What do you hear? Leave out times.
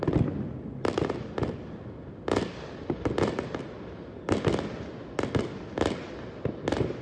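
Aerial fireworks show.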